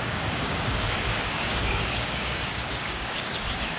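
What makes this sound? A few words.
bird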